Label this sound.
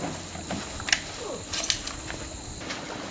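insects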